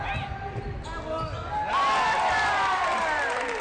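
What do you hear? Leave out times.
Basketball dribbled on a hardwood gym court during live play, mixed with the voices of players and spectators echoing in the large hall.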